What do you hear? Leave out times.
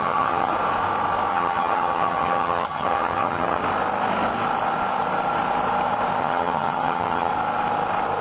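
Motorcycle riding up a mountain pass, heard from on board: the engine runs steadily under way, buried in loud wind rush.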